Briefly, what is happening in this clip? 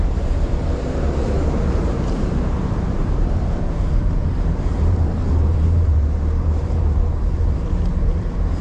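Steady rush of wind on a moving bicycle's action-camera microphone, mixed with traffic noise.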